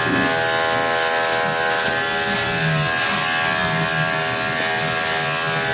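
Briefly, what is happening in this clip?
Electric dog-grooming clipper running with a steady motor hum as it clips a small dog's coat.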